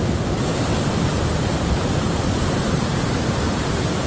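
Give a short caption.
San Lorenzo River in storm flood, muddy runoff pouring over a drop into churning rapids: loud, steady rushing whitewater.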